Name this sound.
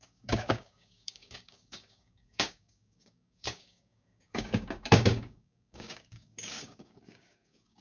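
paper trimmer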